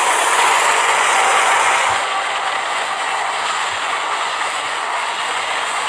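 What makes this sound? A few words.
train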